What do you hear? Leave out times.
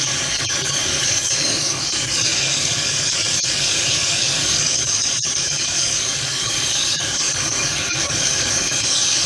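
Oxy-fuel torch flame burning with a steady hiss as it heats brass in a crucible.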